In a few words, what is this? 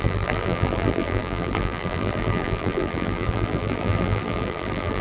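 forklift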